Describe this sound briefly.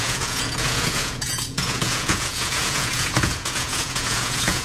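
Stainless steel spoons and forks clinking and clattering against each other without pause as handfuls are picked out of a heaped trough of silverware and sorted. A steady low hum runs underneath.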